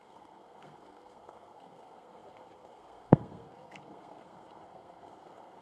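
A single sharp firework boom about three and a half seconds in, with a short echoing tail, over a steady background hiss.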